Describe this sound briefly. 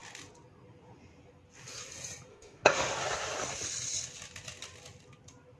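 Raw rice grains poured from a small cup into a stainless steel bowl, as the rice is measured out cup by cup.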